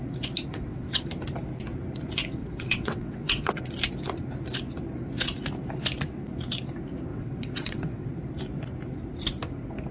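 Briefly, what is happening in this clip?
Hands handling houseplants and pots during repotting.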